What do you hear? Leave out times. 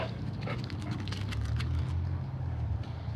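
A dog at play.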